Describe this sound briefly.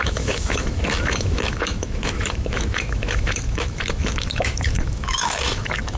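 Close-miked eating of ketchup-dipped French fries: repeated bites, crunching and wet chewing mouth sounds.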